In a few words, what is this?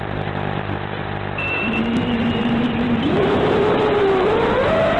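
drone motor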